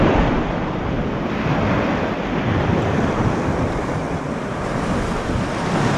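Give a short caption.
Steady rush of moving water, with wind buffeting the microphone.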